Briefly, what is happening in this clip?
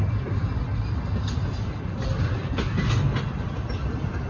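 Double-stack intermodal container well cars rolling past close by.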